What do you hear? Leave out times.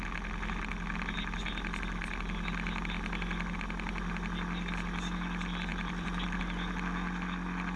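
Piper PA-28 light aircraft's piston engine starting.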